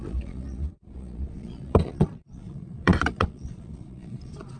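A few short knocks and clinks of dishes being set down on a wooden table, in separate quick clusters.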